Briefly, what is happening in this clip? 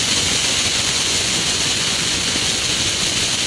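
Steady rush of wind and engine noise from a Grob G109 motorglider in powered flight, heard through a camera mounted on its wing, with the hiss swelling and easing from time to time.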